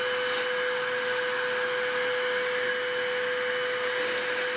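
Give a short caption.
A vacuum cleaner motor running steadily with a constant whine, pulling air through the drilled holes of a vacuum bed.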